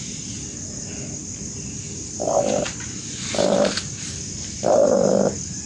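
Broody hen giving four short, low growling calls about a second apart, her warning protest at a hand being pushed under her while she sits on eggs.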